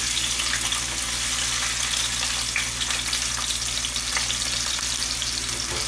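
Chopped onion dropped into hot oil with tempered mustard and cumin seeds in a stainless steel frying pan, starting to sizzle at once and frying steadily with small crackles and pops.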